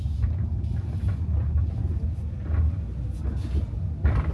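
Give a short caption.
Tesla Model Y electric car driving: a steady low road and tyre rumble with no engine note.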